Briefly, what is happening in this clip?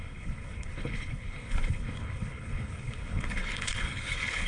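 Mountain bike riding fast down a dirt forest trail.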